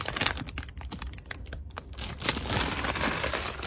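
Clear plastic packaging crinkling and crackling as it is handled, sparse crackles at first and denser crinkling from about two seconds in.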